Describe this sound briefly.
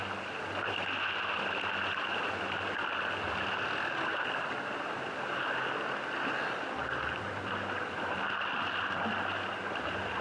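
Wind buffeting the microphone together with water rushing and slapping against the hull of a sailing dinghy underway through choppy water. A steady rushing noise with small irregular splashes and knocks.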